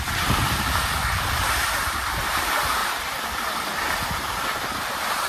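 Skis gliding over groomed snow: a steady hiss, with some wind on the microphone.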